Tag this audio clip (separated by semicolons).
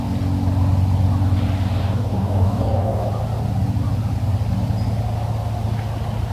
noise; street; highway; traffic